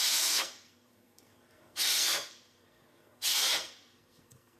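A person blowing by mouth on a phone motherboard: three short breaths, each about half a second and roughly a second and a half apart. The blowing dries the board-washing solvent brushed onto a freshly soldered charging port so that it evaporates fully.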